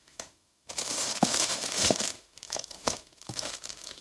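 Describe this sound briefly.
Plastic wrapping crinkling and rustling as a bagged item is handled and lifted out of its box, with several sharp crackles.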